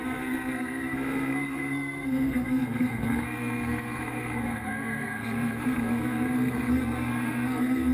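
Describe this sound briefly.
Race car engine heard from inside the cabin, run hard at full throttle.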